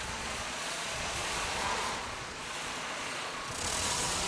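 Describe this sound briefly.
Cars passing on a street, their engine and tyre noise swelling and fading.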